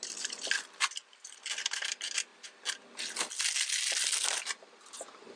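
Handling noises from threading a Juki industrial sewing machine: sharp clicks and rustling scrapes as the thread is worked through the guides, with a longer stretch of rustling in the middle and one dull thump near the end.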